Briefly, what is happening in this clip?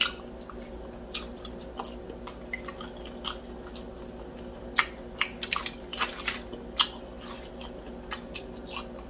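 Close-up chewing, lip smacking and sucking as a person gnaws meat off fried chicken drumstick bones: irregular soft wet clicks and smacks, a few louder than the rest, over a faint steady hum.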